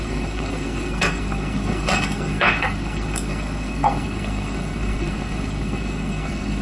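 Red sauce with octopus, pork and shrimp bubbling and sizzling steadily on a griddle pan, with a few sharp utensil clicks about one to four seconds in, the loudest about two and a half seconds in.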